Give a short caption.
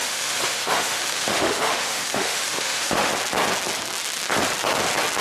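Fireworks and firecrackers going off.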